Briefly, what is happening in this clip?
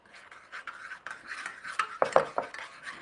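A metal spoon and a small stainless steel pot clinking and scraping. A few sharp clinks come first.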